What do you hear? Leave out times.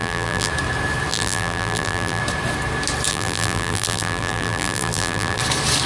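Strips of low-tack tape being peeled off paper and a thin metal die: faint rustling and light crackles.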